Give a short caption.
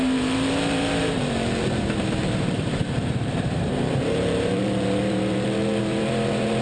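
Oval-track stock car engine heard from inside the cockpit under race load, its pitch climbing steadily along each straight and dropping off as the driver lifts for the turns.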